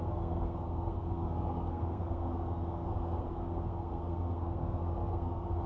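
Car driving slowly, heard from inside the cabin: a steady low drone of engine and tyre noise with a faint humming tone above it.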